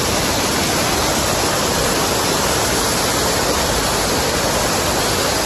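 Shallow, rocky mountain stream rushing over boulders in small rapids: a steady, even rush of water.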